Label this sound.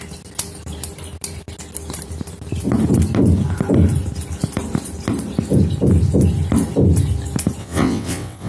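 handling noise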